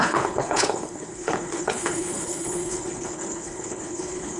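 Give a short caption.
Scattered light clicks and knocks of hands handling wire against a plastic switchboard base and its terminals.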